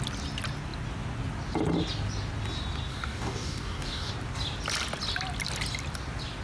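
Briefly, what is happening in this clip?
Hands splashing and sloshing water in a plastic basin while rinsing peeled green mangoes, with small trickles and drips.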